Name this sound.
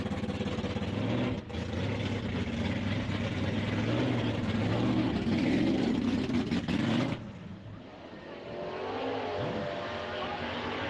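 drag race car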